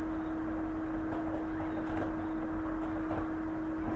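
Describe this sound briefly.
Steady background hum: one constant low tone over a faint even noise, with nothing else happening.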